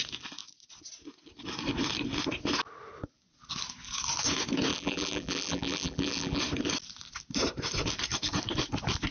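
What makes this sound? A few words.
chewing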